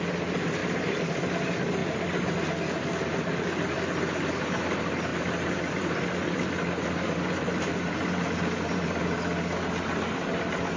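Kubota tracked rice combine harvester running steadily while harvesting rice: a constant diesel engine hum under the noise of the cutting and threshing machinery.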